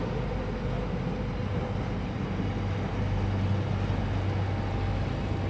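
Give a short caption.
Container freight wagons rolling past at close range.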